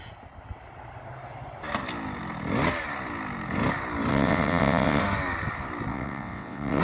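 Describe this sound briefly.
Small KTM dirt bike engine revving up and down as it rides across a grass field, the pitch rising and falling with the throttle.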